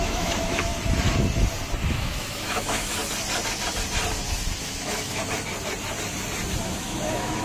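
Knocks, clicks and a few dull thumps from plywood speaker cabinets being handled, clustered in the first half, over a steady hissing background noise.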